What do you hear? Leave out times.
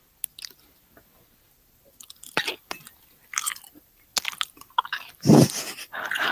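Close-miked eating of crispy fried catfish.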